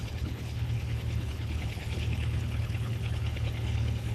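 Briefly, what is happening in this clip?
Antique farm tractor engine running with a steady, low, even note.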